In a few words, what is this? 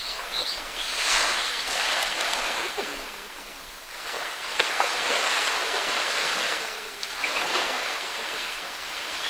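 sea waves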